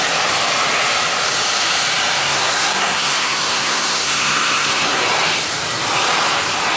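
Jet suit's small gas-turbine engines running with a loud, steady jet noise and a high whine. Near the end the whine drops in pitch and the noise eases as the engines throttle back for landing.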